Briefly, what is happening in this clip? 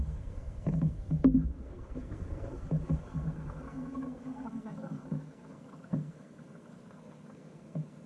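A Northstar Northwind 16 canoe being paddled, with irregular paddle strokes in the water and knocks of the paddle against the hull.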